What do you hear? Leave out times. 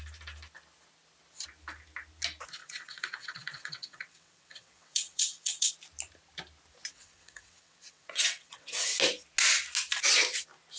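Bench handling noises.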